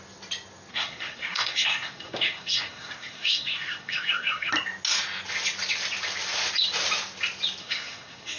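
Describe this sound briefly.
Knife and cutlery clinking and scraping on ceramic plates as a cake is sliced and a piece is moved onto a plate. Sharp clicks are scattered throughout.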